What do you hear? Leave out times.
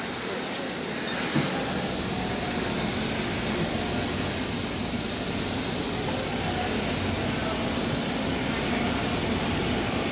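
Street traffic.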